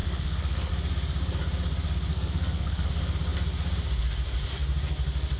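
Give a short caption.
Motorcycle engine of a tricycle running steadily under way.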